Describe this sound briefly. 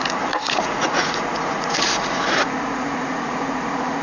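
A wooden spoon scoops crumble out of a small cast iron Dutch oven and serves it into a wooden cup, giving light scrapes and knocks of wood on iron and wood.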